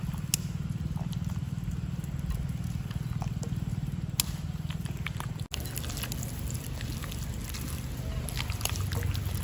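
Hands squishing and turning marinated chicken drumsticks in a flour and cornflour coating in a bowl: soft wet squelches and sticky clicks, busier in the second half, over a steady low rumble.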